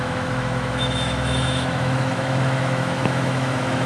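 Heavy diesel truck engines running with a steady low drone. Two short high-pitched beeps sound about a second in.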